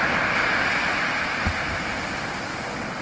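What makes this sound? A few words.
ocean waves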